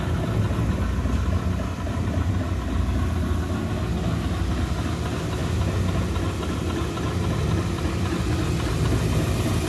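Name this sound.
mixer grinder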